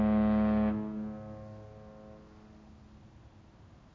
Cruise ship horn harbour Saint John 191003
Series on horn blasts from cruise ship in harbour. Stereo spaced EM172s.